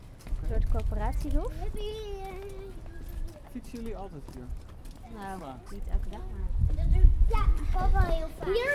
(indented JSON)
{
  "title": "Onderdoorgang Coöperatiehof, Amsterdam, Nederland - Onderdoorgang/ Passage",
  "date": "2013-09-10 15:00:00",
  "description": "(description in English below)\nDe onderdoorgang naar dit hofje is de perfecte plek om, zeker als kind zijnde, je gil kwaliteiten eens goed in te zetten...\nThe passage to the courtyard is the perfect place, especially for children, to show of your screaming qualities...",
  "latitude": "52.35",
  "longitude": "4.90",
  "altitude": "6",
  "timezone": "Europe/Amsterdam"
}